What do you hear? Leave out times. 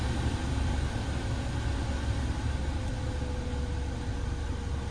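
Newly replaced blower motor of a 2013 Dodge Dart running under test, air rushing steadily out of the dash vents.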